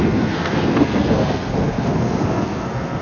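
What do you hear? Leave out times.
Wind buffeting the camera's microphone.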